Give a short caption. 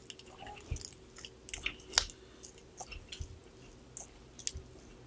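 Sulcata tortoise biting and chewing leafy greens such as kale.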